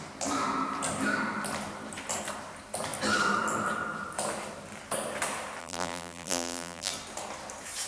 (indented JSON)
{
  "title": "Père-Lachaise, Paris, France - Crematorium Cistern - Père Lachaise Cemetery",
  "date": "2016-09-23 16:30:00",
  "description": "Recorded with a pair of DPA 4060s and a Marantz PMD661.",
  "latitude": "48.86",
  "longitude": "2.40",
  "altitude": "96",
  "timezone": "Europe/Paris"
}